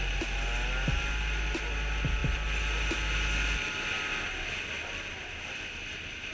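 Two-stroke 50cc scooter engine (MBK Nitro with a Doppler cast-iron kit and Doppler S3R exhaust) running while riding, its pitch rising about a second in and then holding steady. The sound fades down over the last few seconds.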